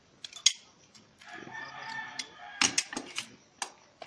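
A rooster crows once, a single held call of about a second and a half starting a little over a second in. Around it come several sharp clicks and knocks, the loudest near the start and just after the crow, as the climber handles his harness hardware on the pole.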